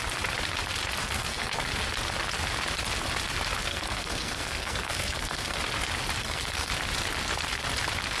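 Wood fire crackling in a wire-mesh folding backpacking stove under a cooking pot: a steady hiss of burning twigs with frequent small sharp pops.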